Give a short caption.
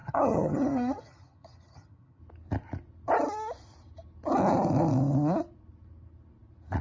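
A brief burst of static hiss.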